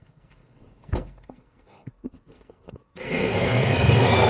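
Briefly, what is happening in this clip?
A cordless drill drills out a rivet holding the earth bar on the back of a metal-clad double socket. A few small handling knocks come first.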